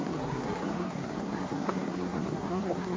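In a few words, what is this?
vehicle engine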